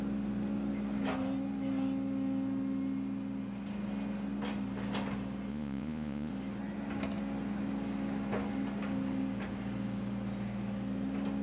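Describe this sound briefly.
Komatsu PC120 hydraulic excavator heard from inside its cab: the diesel engine runs with a steady hum that swells and eases as the hydraulics take load, while the boom and bucket backfill soil. Scattered knocks and rattles come through.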